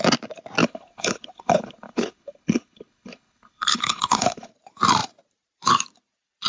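Crunchy chewing, the sound of a cicada being bitten and eaten: a string of short, crisp crunches with silence between them, a quick flurry about three and a half seconds in, then slower, fainter crunches near the end. A loud cicada chorus cuts off abruptly just as it begins.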